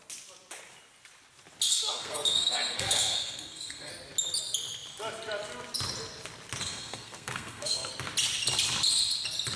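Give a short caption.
Basketball being bounced on a hardwood gym floor during play, among players' voices and short high squeaks, all echoing in the large hall.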